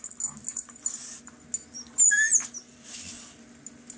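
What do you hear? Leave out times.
Puppies and a larger dog play-wrestling.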